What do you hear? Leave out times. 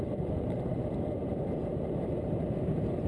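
Steady rush of wind buffeting a bike-mounted camera microphone, mixed with tyre and road noise, as an electric bicycle rides along at speed. A faint steady high tone runs underneath.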